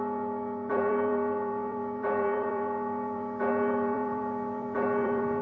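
Clock-tower bell striking the hour, one ringing stroke about every second and a half, each note fading slowly before the next; the clock stands at six, so it is striking six o'clock.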